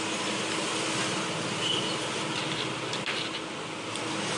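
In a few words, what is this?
traffic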